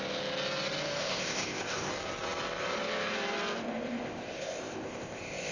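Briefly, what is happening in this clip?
BMW E30 race car's straight-six engine heard from inside the stripped cabin at full racing pace. It revs up and drops back several times as the car accelerates down the straights and slows for corners, with rushing wind and tyre noise mixed in.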